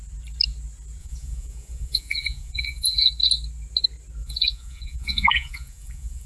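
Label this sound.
insects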